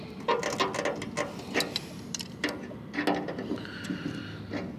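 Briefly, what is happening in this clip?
Rusty steel release-valve fitting being wound out of an old hydraulic engine crane's pump housing with locking pliers: irregular grating scrapes and clicks of rusted metal turning against metal, with a few sharper knocks.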